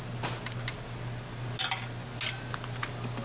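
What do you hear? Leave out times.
Scattered light clicks and taps of utensils and equipment at a waffle-making counter, a few of them sharper knocks, over a steady low machine hum.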